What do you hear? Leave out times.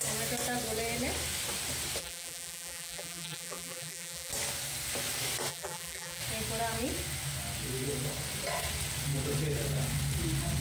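Browned onion and spices frying in oil in an aluminium kadai, a steady sizzle, with a metal spatula scraping and knocking against the pan.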